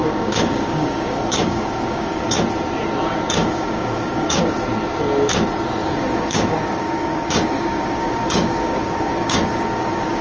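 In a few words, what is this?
medical laser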